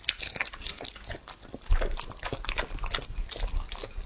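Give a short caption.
A dog eating from a plate close to the microphone: wet licking and lapping, mixed with chewing and crunching of quail eggs and blueberries, in irregular runs of sharp clicks with louder bursts now and then.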